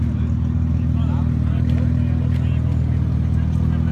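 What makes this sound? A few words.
car engine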